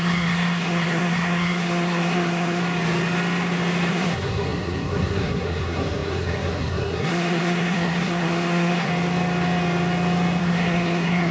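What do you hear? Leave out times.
Engine of a tracked drainage plow running steadily under load, a constant low hum whose pitch and level jump abruptly several times.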